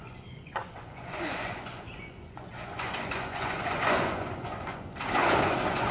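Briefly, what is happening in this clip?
Corrugated steel carport side sheet being shifted and pressed against the metal frame: a few scattered scrapes and rattles of sheet metal.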